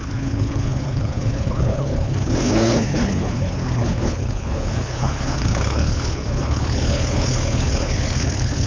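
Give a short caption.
ATV engine running steadily under way, a constant low drone.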